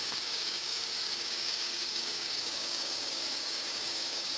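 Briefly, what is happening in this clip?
Steady, loud hiss of gas blowing at a tilting aluminium melting furnace.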